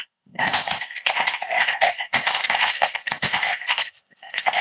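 Fast typing on a computer keyboard, a rapid run of key clicks coming over a video call, with a short break about four seconds in.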